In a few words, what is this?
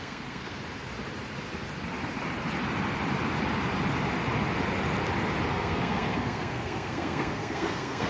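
waterfall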